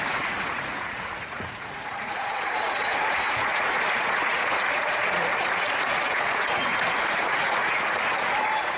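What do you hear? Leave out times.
Audience applauding at length.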